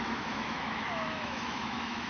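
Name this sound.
vehicle engine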